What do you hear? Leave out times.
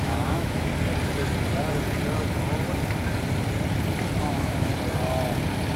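Several antique farm tractor engines running steadily together, a dense low rumble with no change in level, with people's voices faintly mixed in.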